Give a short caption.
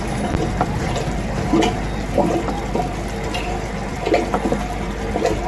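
Water sloshing in a home aquarium as the tank is shaken by an earthquake.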